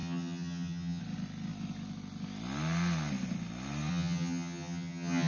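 Dirt bike engine revved in short throttle blips, rising and falling about four times, with the loudest near the end. The engine is labouring to get the bike up a steep climb while it is pushed by hand.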